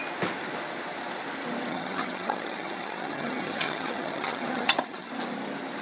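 Batting-cage sounds: about half a dozen sharp knocks and metallic clinks from bat, balls and cage, the loudest a quick pair about four and a half seconds in, over a steady background hum.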